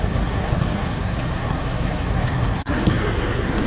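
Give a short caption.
Steady low engine and road rumble heard from a car driving through street traffic, with indistinct voices in the background.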